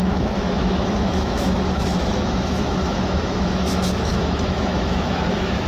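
A large engine running steadily: an even, low drone with a constant hum.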